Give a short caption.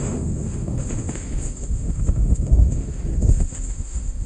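Wind buffeting the microphone.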